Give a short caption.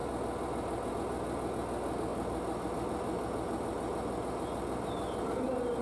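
Diesel engines of JR East GV-E400 diesel-electric railcars running steadily at a standstill.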